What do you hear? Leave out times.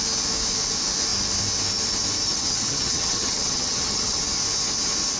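Ultrasonic tank running, treating the edges of immersed stainless steel parts: a steady high-pitched hiss over a faint hum.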